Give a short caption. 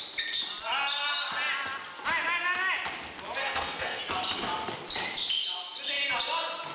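Basketballs bouncing and players' feet on a wooden gym floor, echoing in a large hall.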